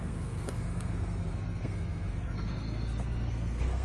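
Car engines running slowly nearby, a steady low rumble that grows slightly louder near the end, with a few faint clicks.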